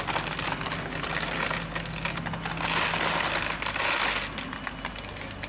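Woven polypropylene bulk bag rustling and crinkling as hands work in it, with granulated plastic regrind pouring through the fingers in two spells about two and a half and three and a half seconds in. A few sharp ticks near the end, over a faint steady hum.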